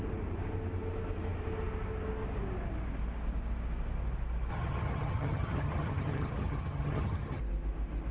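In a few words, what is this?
traffic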